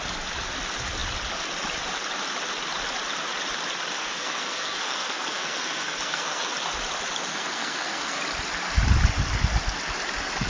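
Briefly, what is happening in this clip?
Running water, a steady rushing like a stream.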